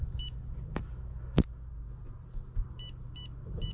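Touchscreen control panel of a ThermoTec heat pump beeping as an unlock code is keyed in: one short beep, then three quick beeps near the end. Two sharp clicks fall in between, over the unit's steady low hum.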